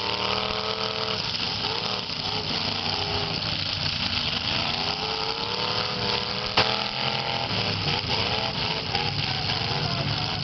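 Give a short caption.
Several V8 demolition-derby cars revving hard over and over, their pitch climbing in short repeated runs.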